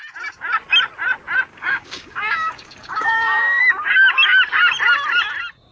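Geese honking: a run of short honks about three a second, then one longer held call and a quicker burst of honks that stops just before the end.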